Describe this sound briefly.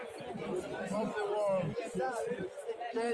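Speech: a man talking over the chatter of a crowd.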